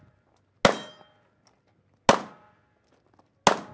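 Three pistol shots from a semi-automatic service pistol, evenly spaced about a second and a half apart, each a sharp crack with a short ringing tail.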